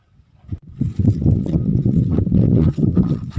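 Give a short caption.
Close rustling, crackling and handling knocks as a hand works through strawberry leaves and dry pine-straw mulch to pick the berries.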